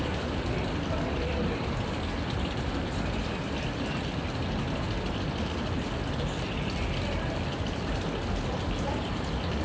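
Steady rushing, water-like noise with no distinct events.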